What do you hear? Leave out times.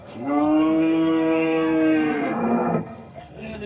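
Cattle mooing.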